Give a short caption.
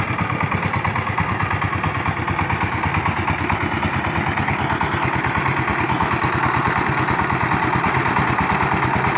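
Single-cylinder diesel engine of a two-wheel walking tractor chugging steadily as it hauls a loaded log trailer uphill.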